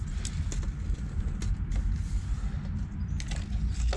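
Steel tape measure being pulled out and laid along a timber railway sleeper: scattered small clicks and rattles, with two sharper clicks near the end, over a low steady rumble.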